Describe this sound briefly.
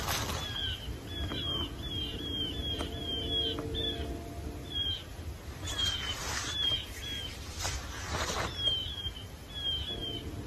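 Small birds chirping in the woods.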